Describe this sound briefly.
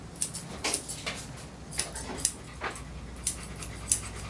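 Grooming shears snipping through a golden retriever's coat: sharp clicks at irregular intervals, some in quick runs, with the dog panting.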